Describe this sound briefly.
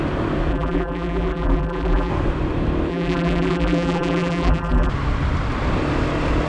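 Honda PCX 125 scooter's single-cylinder engine running at a steady cruise, heard under heavy wind rumble on the bike-mounted camera's microphone.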